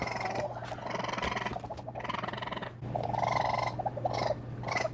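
Dubbed-in animal cries: a quick run of harsh, pitched calls, each under a second long, over a steady low hum.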